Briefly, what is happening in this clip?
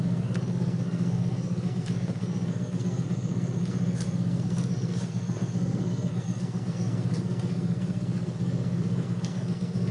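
Chewing and eating rice by hand, with a few sharp clicks against a plate, over a loud steady low hum.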